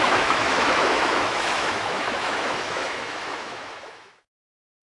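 Ocean surf washing on a beach, fading out steadily until it is gone about four seconds in.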